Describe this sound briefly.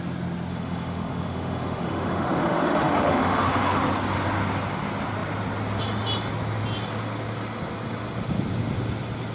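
Heavy diesel trucks labouring up a steep climb. First a loaded Scania container truck pulls away uphill, its engine note stepping up and down.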